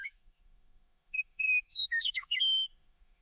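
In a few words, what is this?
bird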